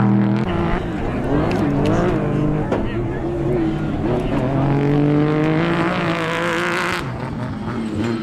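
Trophy truck's engine revving up and down as it races over the dirt course, its pitch rising and falling with the throttle. A loud noisy hiss rises over it from about five and a half to seven seconds.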